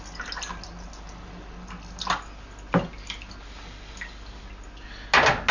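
Water dripping and trickling off a lifted dishwasher filter plate into the pool of undrained water left in the DishDrawer's tub, a few separate drips, then two loud knocks near the end.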